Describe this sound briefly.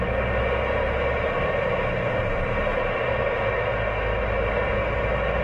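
Steady loud hiss from a two-way radio channel held open, with a low hum underneath; the sound is cut off sharply at the top like radio audio.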